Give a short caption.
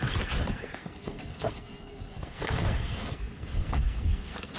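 Plastic tarpaulin rustling and crinkling as it is handled.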